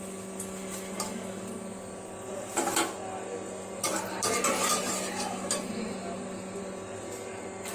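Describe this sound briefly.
Wire-mesh skimmer clinking and scraping against the metal frying pot and bowl as fried potato chips are scooped out of the oil: scattered sharp clicks and clatters, several in quick clusters.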